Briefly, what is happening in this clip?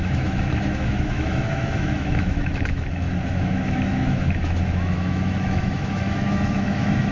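Snowmobile engine running steadily at speed across snow, its pitch shifting a few times.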